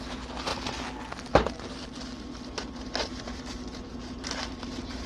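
Plastic parcel wrapping rustling and crinkling as it is handled and cut open with scissors, with scattered short crackles and one sharp tap about one and a half seconds in.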